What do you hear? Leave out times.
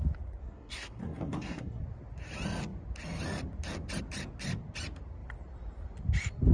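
Cordless drill run in short bursts on a greenhouse's polycarbonate end panel, fixing it to the aluminium frame. A few light clicks and handling knocks first.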